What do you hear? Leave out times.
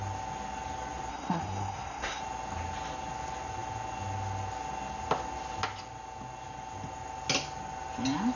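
Knife and fork clinking and scraping on a plate as a pork chop is cut. About ten short clinks come at irregular intervals, a few in quick pairs, over a steady background hum.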